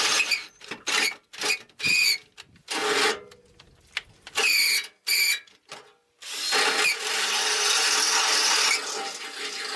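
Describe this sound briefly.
Ryobi electric drill with a 3/8-inch bit enlarging pilot holes in sheet steel for riv nuts.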